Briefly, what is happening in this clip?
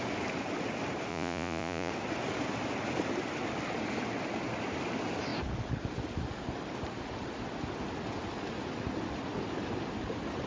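Muddy flood and debris flow rushing past in a steady torrent of water and mud.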